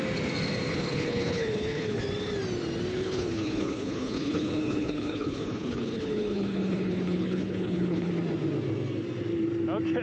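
Yamaha SRX 700 snowmobile's three-cylinder two-stroke engine winding down off the throttle after a full-throttle pull. Its pitch drops unevenly over several seconds and levels off lower near the end, over a steady rushing noise.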